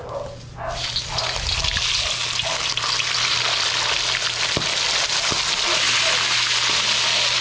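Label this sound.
frying fish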